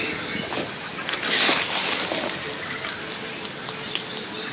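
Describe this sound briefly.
Steady high-pitched insect chorus.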